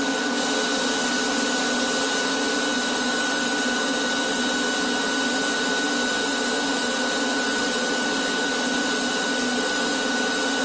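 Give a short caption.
Drum-style shop vacuum running steadily, sucking dust off the warehouse ceiling through its long hose, a constant motor rush with a steady high whine.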